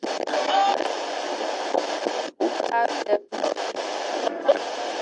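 Radio static from an old radio receiver: a steady hiss that drops out briefly a few times, with short snatches of tone breaking through, like a dial being tuned between stations.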